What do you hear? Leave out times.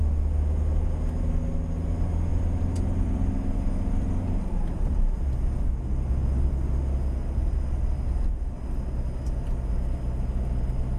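Car driving along a road: a steady low rumble of engine and tyres.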